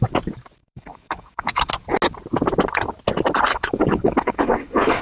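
Close-miked eating sounds: wet chewing and lip-smacking as a mouthful of gravy-soaked rice is eaten, along with fingers squishing and gathering the rice on a wooden board. It comes as a fast run of short wet clicks, starting after a brief pause.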